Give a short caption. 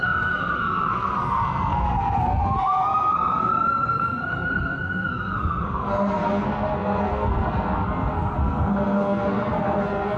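An emergency vehicle's siren wailing in long, slow rising-and-falling sweeps that overlap one another. It grows louder.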